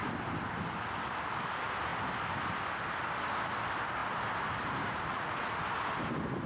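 Boeing 777-300ER's two GE90-115B turbofans at take-off thrust during the take-off roll: a steady jet roar that eases a little near the end, with wind buffeting the microphone.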